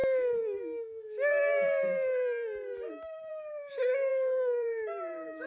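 The soundtrack of a short TikTok meme clip: three long, howl-like high notes, each sliding slowly downward with a slight waver.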